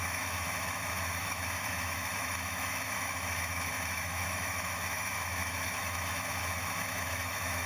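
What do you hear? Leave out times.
Drone motors and propellers humming loudly, heard from the camera on the drone.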